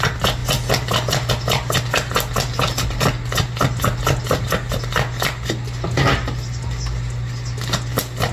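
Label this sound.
playing cards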